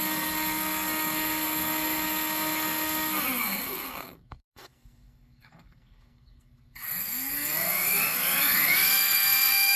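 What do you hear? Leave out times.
Small brushed DC motors of an RC toy tow truck run one after the other.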